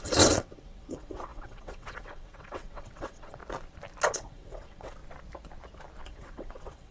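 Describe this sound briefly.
Close-miked eating: chewing shellfish with many small wet mouth clicks and smacks.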